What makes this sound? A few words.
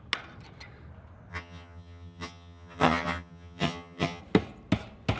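hammer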